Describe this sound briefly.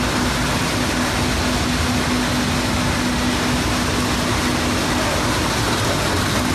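Muller Martini Corona C18 perfect-binding line running: a steady mechanical hiss and rumble with a constant low hum.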